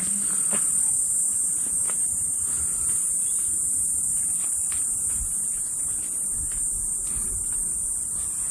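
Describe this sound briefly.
Forest insects keeping up a steady, high-pitched chorus.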